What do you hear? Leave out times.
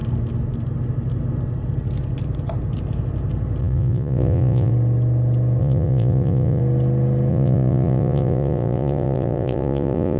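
Ram pickup truck's engine and road rumble heard from inside the cab while towing a trailer.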